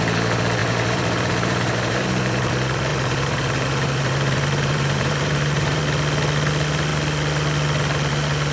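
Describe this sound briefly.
Rotax 582UL two-stroke twin-cylinder aircraft engine running steadily with its propeller turning, during a ground run after carburettor cleaning.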